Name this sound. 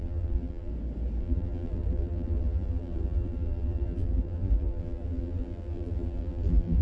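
vehicle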